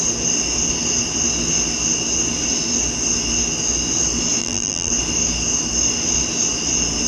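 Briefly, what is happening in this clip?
Night insects, crickets by their sound, trilling steadily in a chorus of several high-pitched pulsing tones.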